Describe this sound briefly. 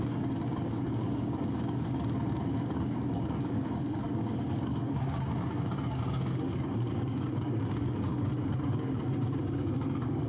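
Pro Stock drag car's naturally aspirated V8 running at a loud, steady idle.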